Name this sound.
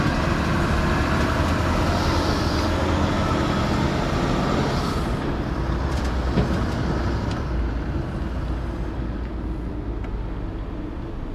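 semi truck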